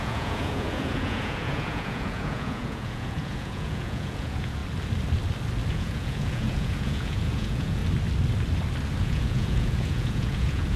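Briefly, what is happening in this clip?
Heavy rain pouring steadily.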